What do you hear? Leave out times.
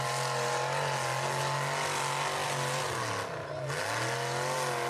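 Ford mud truck's engine revving hard as it churns through a mud bog, the revs climbing and falling again and again and dropping off briefly several times.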